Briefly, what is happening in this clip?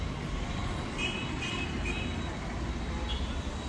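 Street traffic: cars, motor scooters and auto-rickshaws passing with a steady engine and tyre rumble.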